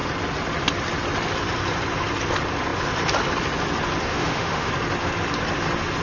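Steady engine hum running evenly throughout, with a single light click about half a second in.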